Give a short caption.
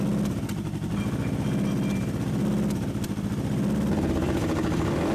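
Honda CB750's air-cooled inline-four engine running just after starting, its revs rising and falling a few times.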